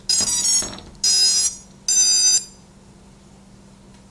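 Brushless motors of an FPV racing quadcopter sounding the BLHeli_S ESC power-up beeps as the battery is connected: three beeps, each about half a second long and about a second apart. The tones signal that the speed controller has powered up.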